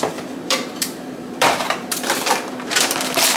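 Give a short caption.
Irregular clicks, taps and knocks of clear plastic food containers being handled and set down, with crinkling of a plastic bag of cut pineapple.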